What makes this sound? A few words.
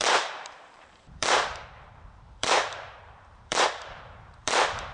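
pistol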